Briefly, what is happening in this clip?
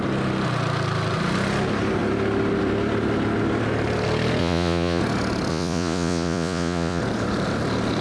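Small cycle kart engines running at speed on a race track, heard from the driver's seat.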